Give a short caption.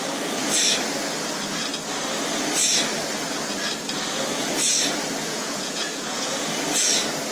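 Concept2 indoor rower's air-resistance flywheel whirring steadily under hard rowing.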